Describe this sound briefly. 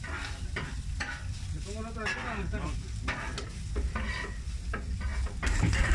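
Chopped meat frying and sizzling on a flat-top griddle while a metal spatula scrapes and turns it in quick, repeated strokes.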